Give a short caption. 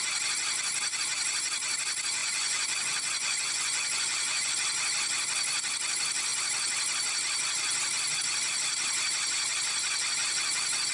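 Metal lathe turning a large steel clutch hub with the cutting tool working its face, giving a steady high-pitched whine over the hum of the machine.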